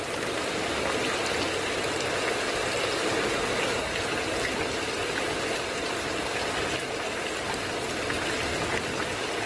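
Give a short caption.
Heavy rain falling steadily on a metal roof.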